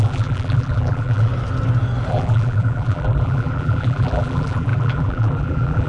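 Propane burner under a large cast-iron stew kettle running with a steady low roar.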